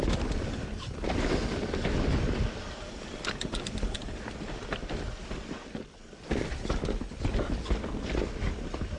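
Mountain bike descending a rooty dirt trail: tyres rumbling over roots and rocks, with repeated clattering from the bike over the bumps and wind rumble on the microphone. It eases briefly about five and a half seconds in, then picks up again.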